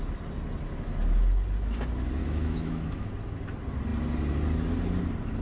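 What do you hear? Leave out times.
Truck engine running on the road, a steady low drone whose pitch rises and falls as it pulls.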